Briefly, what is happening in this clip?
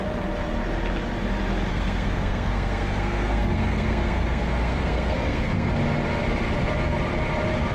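Wind buffeting the microphone and road and engine noise from a Mercedes van driving along, picked up from a camera held outside the driver's window; a steady, loud rush.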